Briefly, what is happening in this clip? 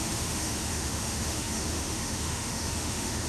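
Tractor-driven threshing machine running steadily while threshing chickpea plants: a constant engine drone under a dense hiss of machine noise.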